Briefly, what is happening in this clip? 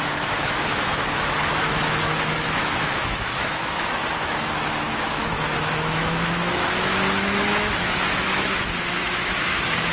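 Motorcycle ridden at speed: heavy wind rush over the microphone, with the engine note climbing and dropping several times as the rider accelerates, eases off and changes gear.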